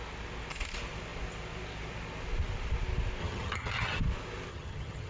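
Small metal objects clinking against a hard surface, once about half a second in and again about three and a half seconds in, with a few dull knocks of handling in between.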